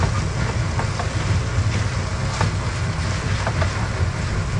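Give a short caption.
Wooden spatula stirring and tossing stir-fried rice vermicelli in a frying pan, with scattered light clicks and scrapes against the pan, over a steady low rumble.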